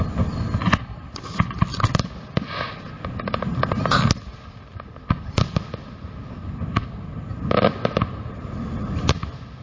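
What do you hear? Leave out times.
Aerial fireworks display: shells bursting one after another in a rapid, irregular series of sharp bangs and crackles over a low rumble.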